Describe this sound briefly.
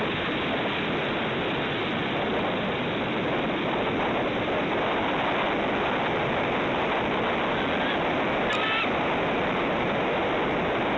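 Steady rushing noise of ocean surf and wind, even in level throughout.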